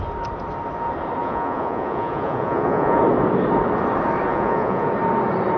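Boeing 777F freighter's twin GE90 turbofan engines at takeoff thrust during the climb-out: a steady jet roar with a high whine running through it. It grows louder about two and a half seconds in as the aircraft comes closer.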